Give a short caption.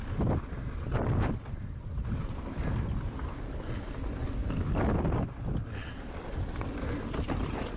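Wind buffeting the camera microphone at speed on a downhill mountain bike descent, with the rumble of tyres rolling over a dry, rocky dirt trail; the rush swells louder several times.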